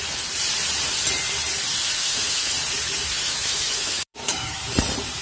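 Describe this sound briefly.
Chopped tomato and onion sizzling in hot oil in a kadai while being stirred with a metal spoon: a steady frying hiss.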